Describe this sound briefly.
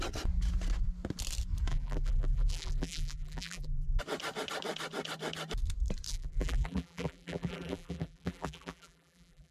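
Hand saw cutting firewood into kindling, in rapid repeated back-and-forth strokes.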